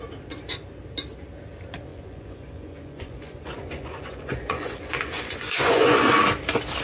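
Plastic wrap crinkling and rustling as it is handled and stretched out, loudest for about a second near the end, after a few faint taps and clicks.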